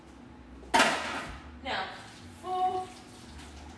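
Tap water splashing into a sink in short bursts as hands are rinsed, the loudest burst starting suddenly about a second in.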